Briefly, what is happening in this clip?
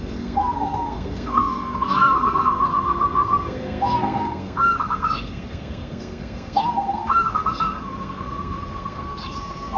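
Zebra dove (local perkutut) cooing in a series of short phrases of rolling, trilled coos with brief pauses between them. Short high chirps are scattered through it.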